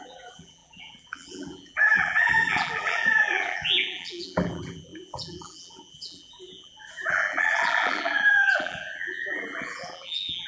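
A rooster crowing twice, each crow about two seconds long, with small birds chirping near the end.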